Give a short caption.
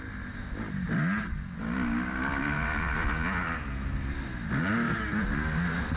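Motorcycle engine revving hard, its pitch climbing and dropping back several times as the throttle is worked.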